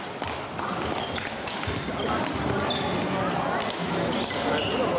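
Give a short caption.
Badminton rally in a large sports hall: sharp racket strikes on the shuttlecock and quick footfalls on the wooden court floor, irregular and echoing, over a background of voices and play from neighbouring courts.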